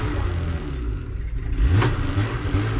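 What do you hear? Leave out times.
Ski-Doo Expedition SE snowmobile engine running as the sled approaches, getting louder, its pitch rising and falling with the throttle.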